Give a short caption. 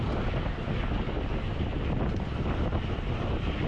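Wind buffeting the microphone of a camera on a bicycle at race speed.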